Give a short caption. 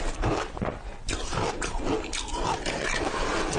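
Crushed ice being bitten and chewed close to the microphone: dense, continuous crunching and crackling with no pauses.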